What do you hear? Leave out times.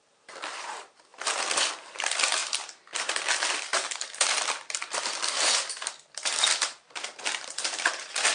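Clear plastic bags of toy building bricks crinkling in a long run of irregular handling bursts as they are lifted out of a cardboard box and laid out.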